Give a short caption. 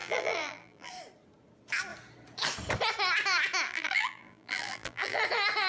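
A toddler laughing hard in several high-pitched bursts.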